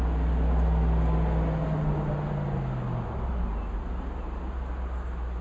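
A vehicle passing on the road: its engine hum and tyre noise are loudest about half a second in, then drop in pitch and fade about three seconds in. Steady rain hiss underneath.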